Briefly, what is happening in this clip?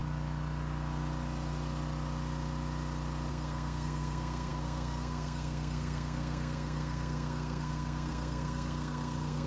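Gas pressure washer's small Honda engine running steadily.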